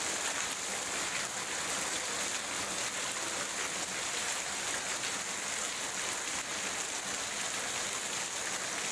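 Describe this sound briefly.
Heavy tropical downpour: a steady, even hiss of rain pouring down, with runoff spilling off a roof edge.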